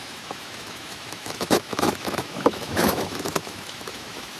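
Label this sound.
twig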